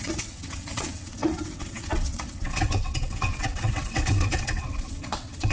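An omelette frying in a pan: a steady sizzle with many scattered light clicks while the folded omelette browns.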